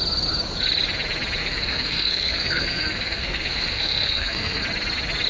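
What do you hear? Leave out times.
Night chorus of crickets and frogs.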